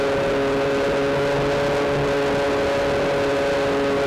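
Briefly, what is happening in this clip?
Electric motor and propeller of a HobbyKing SkyEye FPV model plane in flight, heard onboard as a loud, steady drone.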